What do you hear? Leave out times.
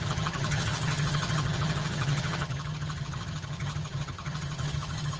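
Motorcycle engine idling with a fast, even pulse.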